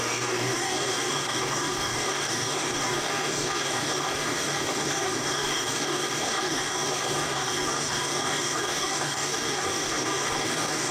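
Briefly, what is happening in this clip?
Electric stand mixer with a wire balloon whisk whipping a white liquid in a stainless steel bowl: after a few clicks.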